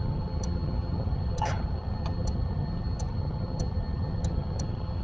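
About ten sharp clicks of a computer mouse, spaced unevenly, over a faint steady electrical hum.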